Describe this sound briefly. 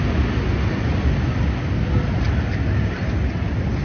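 Outdoor street ambience on a walk: a steady low rumble with an even noise haze over it, and a few faint clicks.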